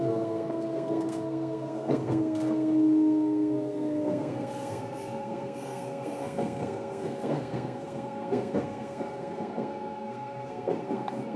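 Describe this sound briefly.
Kintetsu Series 21 electric train heard from inside the car while running. The whine of its Mitsubishi IGBT VVVF inverter and traction motors falls slowly in pitch.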